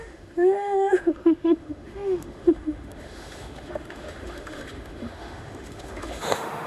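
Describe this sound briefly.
Drawn-out voice calls from swimmers in the sea over lapping water.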